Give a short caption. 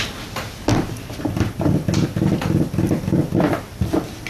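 Trading cards being put down and slid on a cloth playmat: a few sharp taps.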